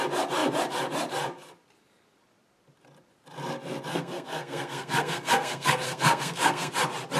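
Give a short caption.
Fine-toothed backsaw cutting lengthwise down a wooden leg blank in fast, even strokes. It runs in three spells with short pauses between them.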